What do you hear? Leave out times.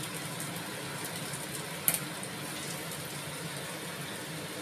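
Steady low hum of a running kitchen appliance.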